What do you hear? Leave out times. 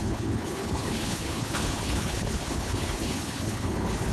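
Inboard engine of a 26-foot Striper fishing boat running steadily at cruising speed, with rushing water from the hull and wake and wind buffeting the microphone.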